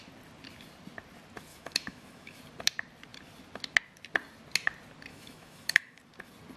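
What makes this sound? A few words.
multi-tool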